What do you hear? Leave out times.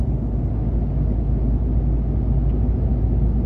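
Steady low rumble of a lorry's engine and tyre noise at motorway speed, heard from inside the cab.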